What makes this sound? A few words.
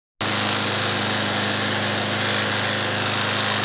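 lawnmower engine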